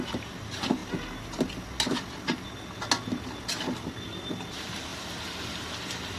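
Metal spatula stirring chicken pieces in an aluminium pan, knocking and scraping against the pan about a dozen times at an irregular pace; from about five seconds in, a steady sizzling hiss from the frying pan.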